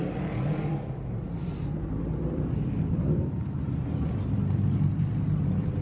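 A car engine running steadily, a low hum that grows a little louder in the second half.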